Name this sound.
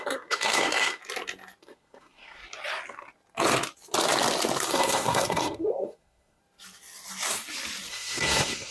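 plastic bag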